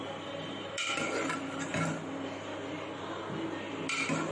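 A metal spoon clinking and scraping against a cooking pot of chole, with sharp clinks about a second in, at two seconds and near the end.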